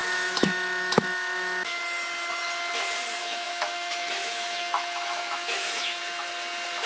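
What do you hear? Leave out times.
Handling of a clamped pine frame.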